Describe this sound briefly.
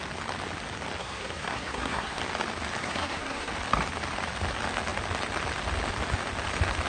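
Steady rain falling, an even patter.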